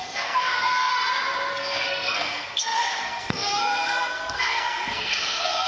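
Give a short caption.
Children shouting and calling out almost without pause in an echoing gymnasium during a dodgeball game. The voices are high-pitched, and a few sharp thuds of the ball land over them.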